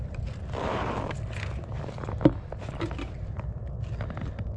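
Footsteps crunching on snow-covered ice, with a sharp click about two seconds in over a steady low rumble.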